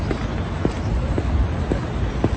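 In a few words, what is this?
footsteps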